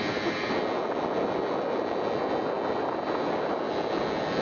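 Motor scooter riding at speed: a steady rush of wind on the microphone with the scooter engine's drone underneath.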